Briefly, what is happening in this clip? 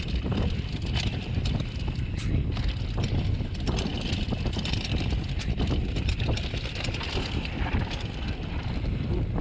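Downhill mountain bike descending a dry dirt trail: wind rumbles heavily on the camera's microphone, the tyres crunch over dirt and loose stones, and frequent rattles and knocks come from the bike over the bumps.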